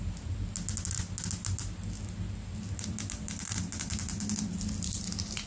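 Unidirectional 120-click ceramic bezel of a Prometheus Zenobia dive watch being turned by hand: short runs of quick ratcheting clicks with pauses between them, the bezel turning with a solid action.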